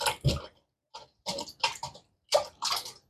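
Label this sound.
water splashing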